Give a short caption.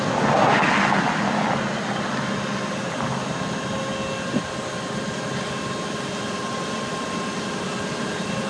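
Large forklift's engine running steadily, its pitch shifting a couple of times as it works.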